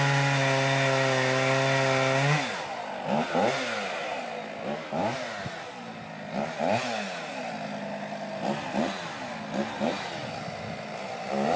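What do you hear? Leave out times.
Gas chainsaw running at full throttle, cutting into a large tree trunk.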